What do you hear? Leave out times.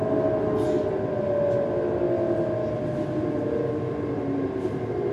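Inside a Class 385 electric multiple unit on the move: a steady rumble of wheels on rail under the whine of the traction motors, whose tones drift in pitch as the train runs into a station and slows.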